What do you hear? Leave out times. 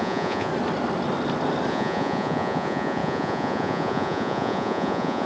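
Caterpillar D8N crawler dozer working steadily under load while pushing brush: a steady diesel engine and track noise, with a faint high whine that drifts a little up and down in pitch.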